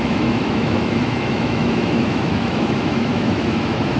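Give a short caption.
Underground metro train running alongside the platform, a steady rumble with a faint hum.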